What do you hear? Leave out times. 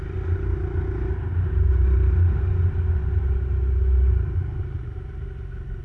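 Small motorcycle's engine revving up and easing off again and again as it is ridden through tight corners, its pitch rising under throttle and dropping back between.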